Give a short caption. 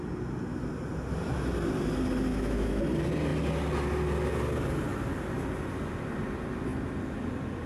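Road vehicles passing on a street.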